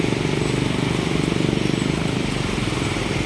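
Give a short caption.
Street traffic at close range: motorcycle and small-truck engines running, a steady low rumble.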